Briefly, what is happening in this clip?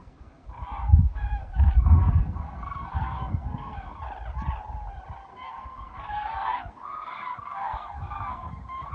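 A large flock of migrating birds flying over in long V-formation skeins, calling continuously with many overlapping honking calls.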